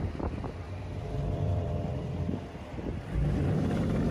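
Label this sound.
car engine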